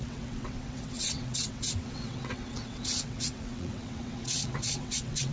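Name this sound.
safety razor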